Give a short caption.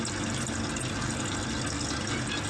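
Steady hiss of running water with a low hum underneath.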